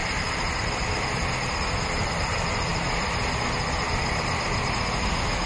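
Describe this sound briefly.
Steady outdoor ambience: an even hiss with insects, such as crickets, droning.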